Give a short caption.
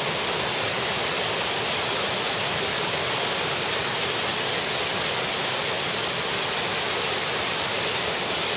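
Aira Force waterfall plunging into its rocky gorge: a loud, steady, unbroken rush of falling water.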